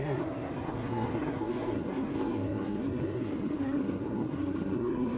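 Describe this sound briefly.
The four Wright R-1820 Cyclone nine-cylinder radial engines of a Boeing B-17G Flying Fortress running steadily as the bomber flies past.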